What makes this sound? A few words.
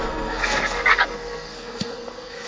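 fly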